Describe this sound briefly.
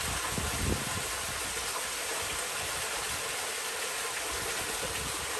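Rushing water of a mountain waterfall, a steady even wash of noise, with a low rumble that comes and goes.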